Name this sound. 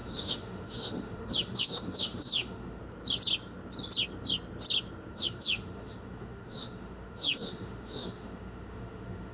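pencil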